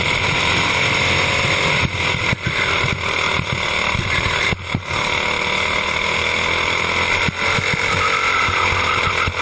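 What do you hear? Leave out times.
Racing kart engine at race pace, heard from a camera mounted on the kart. Its pitch sags and climbs again several times as the kart slows for corners and accelerates out of them, with frequent brief crackles and dropouts.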